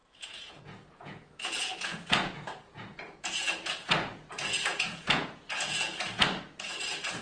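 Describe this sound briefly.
Wooden handloom being worked.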